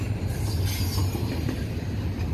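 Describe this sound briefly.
Double-stack intermodal freight train's container well cars rolling past close by: a steady low rumble of steel wheels on the rails, broken by irregular sharp high clicks.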